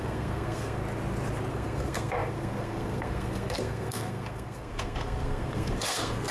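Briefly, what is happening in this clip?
Hands handling motorcycle wiring and plastic parts: scattered light clicks and knocks.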